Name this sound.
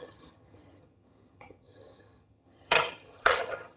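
pencil and plate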